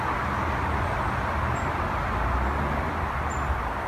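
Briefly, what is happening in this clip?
Distant city traffic: a steady hum of road noise with a low rumble that swells several times as vehicles pass, and a few faint high bird chirps now and then.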